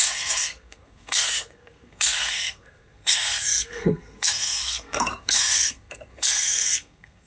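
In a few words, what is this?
lorikeet chick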